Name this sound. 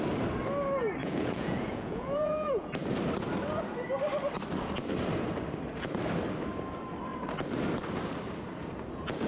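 fireworks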